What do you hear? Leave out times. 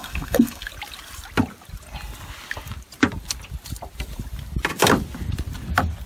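Scattered knocks and thumps, about six, as a large peacock bass is laid down and held on a measuring board on a boat deck.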